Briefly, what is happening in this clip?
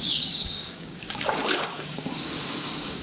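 Intermittent rustles and light knocks of handling, over a faint steady outdoor background noise.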